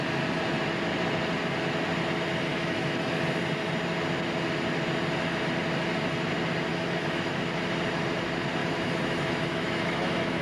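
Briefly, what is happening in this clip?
Helicopter engine and rotor drone, steady throughout with several constant hum tones over a broad noise, picked up by a camcorder on board.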